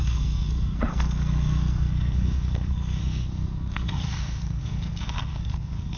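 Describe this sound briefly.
Water sloshing and splashing as a person wades in a flooded ditch and hauls up a fish trap, with some trickling and dripping. A steady low rumble runs underneath.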